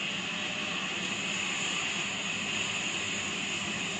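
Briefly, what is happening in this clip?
Sawmill band saw running steadily: a continuous machine noise with a high whine on top, holding level with no cut starting or stopping.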